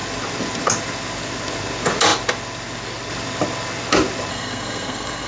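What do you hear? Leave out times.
Mechanical clicks from a Technics SL-B210 turntable's tonearm as it is lifted off the record and set back on its rest: about five separate clicks.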